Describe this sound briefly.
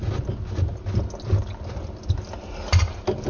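Hands working a white PVC sink P-trap loose: irregular knocks, clicks and scrapes of plastic slip nuts and pipe. Water from the trap pours and drips into a plastic tub as the trap comes off.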